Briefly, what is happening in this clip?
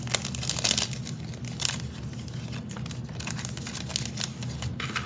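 Hands handling jewelry and a crinkly wrapper on a marble board.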